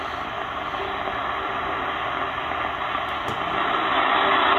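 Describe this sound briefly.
Static and hiss from a Malahit-clone DSP SDR's speaker as it is tuned across the 49 m shortwave band, with no clear station coming through.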